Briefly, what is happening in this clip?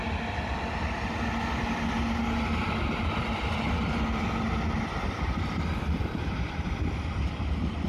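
Freight train of empty flat wagons hauled by an Alstom Prima II electric locomotive (ONCF E1400 series) drawing close and passing.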